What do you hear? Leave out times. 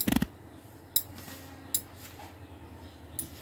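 Hand rubbing and squeezing maida flour and oil in a glass bowl: a soft rustle with scattered clicks and knocks against the glass.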